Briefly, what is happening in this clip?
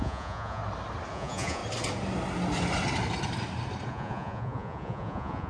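Interstate traffic with trucks passing, their engine and tyre noise swelling and fading with each pass.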